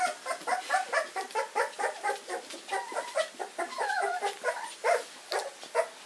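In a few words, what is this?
puppy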